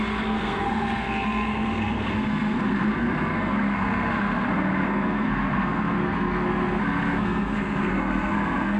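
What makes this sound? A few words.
truck engine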